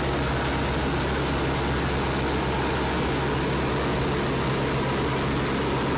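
Propeller aircraft engine running steadily, a deep, even drone under a loud rushing noise.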